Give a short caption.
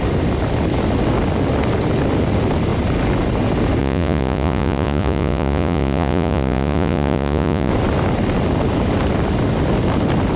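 Motorcycle cruising at a steady speed: engine and road noise under a constant rush of wind over the microphone.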